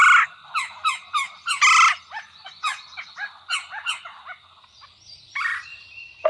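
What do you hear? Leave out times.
Red-bellied woodpecker calling.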